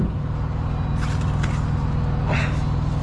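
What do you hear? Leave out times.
A heavy engine idling steadily.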